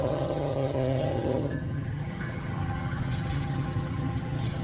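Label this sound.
train horn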